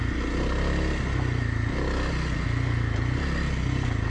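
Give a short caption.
Kawasaki KLX300R dirt bike's single-cylinder four-stroke engine running under load on a trail ride, the revs rising and falling again and again as the throttle is worked.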